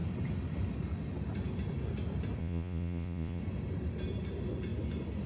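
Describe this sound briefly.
Freight train hopper cars rolling past close by: a loud, steady rumble of steel wheels on rail with clicking.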